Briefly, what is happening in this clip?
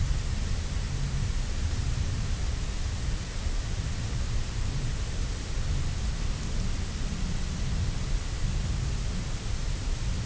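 Steady background noise of an overnight forest recording: a low, fluctuating rumble under an even hiss, with no distinct knocks or calls.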